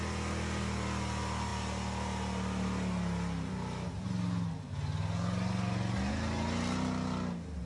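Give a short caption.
Lifted pickup truck's engine running hard and revving up and down as it churns through deep mud and water, with mud and water spraying.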